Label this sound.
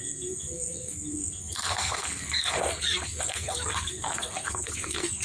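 fish splashing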